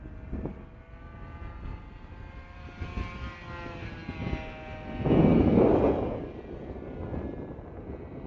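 Kyosho Calmato RC model airplane flying overhead, its motor and propeller making a steady tone that rises and then falls in pitch as it passes. About five and a half seconds in, a loud burst of rushing noise lasting about a second covers it.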